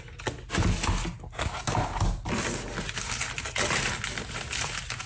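Packaging and paper merchandise rustling and crinkling as they are handled and put aside, with a few light knocks about a half and one and a half seconds in.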